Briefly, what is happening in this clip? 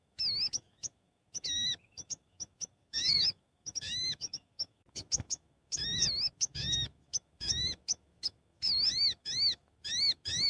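A flock of olive-backed sunbirds (sogok ontong) calling together: rapid, high chirps that flick up and down in quick bursts.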